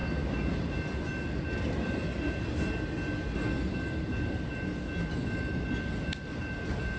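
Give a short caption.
Double-stack intermodal freight cars rolling steadily past: a continuous rumble and clatter of steel wheels on rail.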